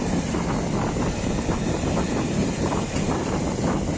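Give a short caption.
Freight train passing close.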